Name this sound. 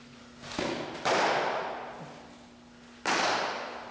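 softball glove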